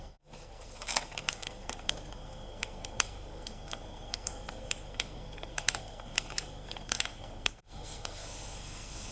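Parchment paper lining a baked cheesecake crinkling as it is handled, a quiet run of irregular crisp crackles and clicks. The crackles stop near the end.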